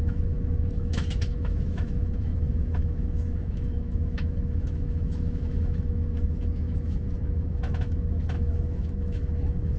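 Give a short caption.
Inside a diesel multiple-unit train running along the line: a steady low rumble with a constant droning tone, and now and then short clicks and knocks from the wheels on the track.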